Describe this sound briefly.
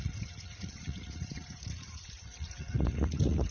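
Small pond fountain jet spraying and splashing water back onto the pond surface, a steady hiss.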